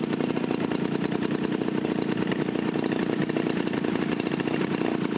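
Radio-controlled model airplane engine idling steadily with a rapid, even firing beat.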